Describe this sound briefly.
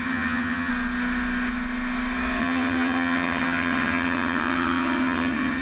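Dwarf race car's motorcycle engine running hard under load, heard from inside the open cockpit on a road course.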